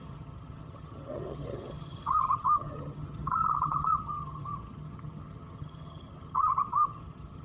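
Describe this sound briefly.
Zebra doves cooing.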